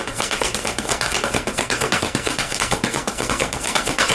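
Tarot deck being shuffled by hand: a quick, even run of soft card flicks and slaps, several a second.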